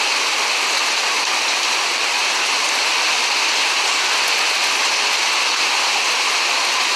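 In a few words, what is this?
rain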